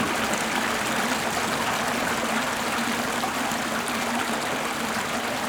三芝區古庄里, New Taipei City - Irrigation waterway
Irrigation waterway
Zoom H4n+ Rode NT4